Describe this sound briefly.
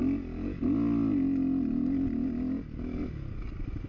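Dirt bike engine under hard riding, its pitch rising and falling again and again as the rider accelerates, shifts and rolls off over rough terrain.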